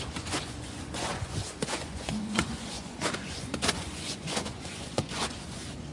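Footsteps in thin snow over ground, a string of irregular steps a few each second.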